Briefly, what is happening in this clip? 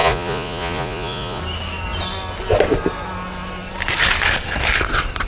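Small-object handling of a cigarette box and matchbox.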